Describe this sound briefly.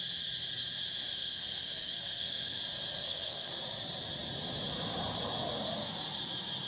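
A road vehicle passing.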